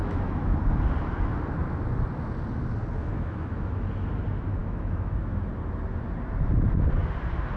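Steady outdoor background rumble, with a louder low buffet about six and a half seconds in.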